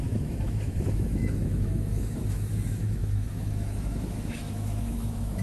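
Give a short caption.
Caterpillar 320GC hydraulic excavators at work, their diesel engines running steadily.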